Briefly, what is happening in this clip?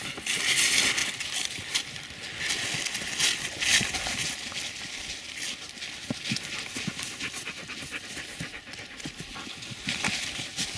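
Dogs digging and scratching through dry grass and leaves, with panting.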